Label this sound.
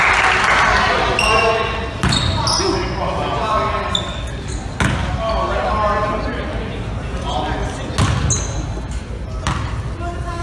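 basketball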